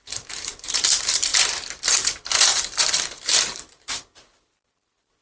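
Wrapper of a Panini Prizm trading card pack being torn open and crinkled by hand: a run of crackling, rustling bursts lasting about four seconds that stops suddenly.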